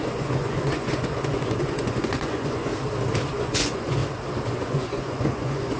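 Boiled rice tipped into an aluminium pot and spread with a wooden spoon: soft rustling with a few light knocks, the loudest a quick cluster about two seconds in, over a steady low hum.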